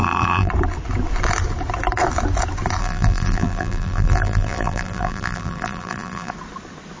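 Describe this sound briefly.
Scuba regulator breathing underwater.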